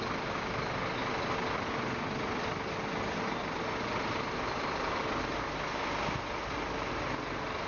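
Coach bus's diesel engine running close by: a steady, even drone with a constant hum.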